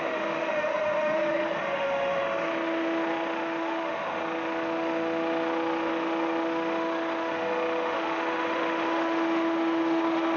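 Volvo FM aerial fire truck's diesel engine running steadily to power the boom's hydraulics: an even mechanical hum with a steady whine on top, growing a little louder near the end.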